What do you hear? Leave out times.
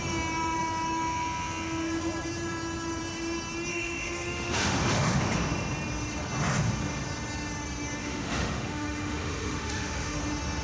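Chesapeake & Ohio 1309, a 2-6-6-2 Mallet steam locomotive, working hard at a distance: a steady rumble and hiss.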